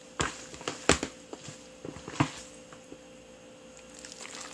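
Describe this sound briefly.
Rubber-gloved hands packing chili-seasoned napa cabbage kimchi into a glass container.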